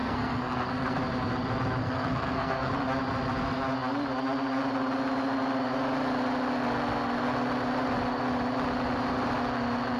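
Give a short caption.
Bug GPS quadcopter drone's motors and propellers whining in flight, a steady pitched hum with higher overtones that wavers briefly now and then as the drone adjusts its hover.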